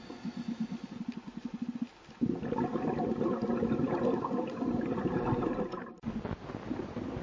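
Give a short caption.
A scuba diver's regulator breathing underwater.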